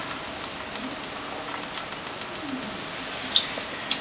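A man gulping from a 40 oz glass bottle of malt liquor, heard as faint scattered clicks and small swallowing sounds over quiet room hiss, with a short sharper sound near the end as he stops drinking.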